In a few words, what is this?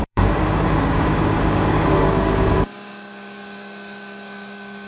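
crane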